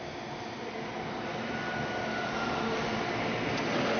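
Vincent screw press running steadily as it squeezes frac drilling cuttings: a steady mechanical drone that grows slightly louder, with a faint thin whine in the middle.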